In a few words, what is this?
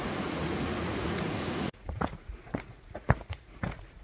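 footsteps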